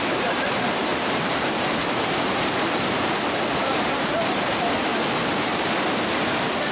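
Rocky stream rushing over boulders in a shallow white-water cascade, a loud, steady rush of water.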